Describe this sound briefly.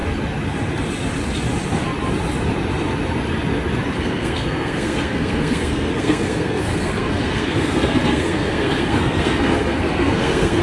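Inside a Bombardier R142 subway car running through the tunnel: the steady running noise of wheels on the rails and the car under way, growing a little louder as the run goes on.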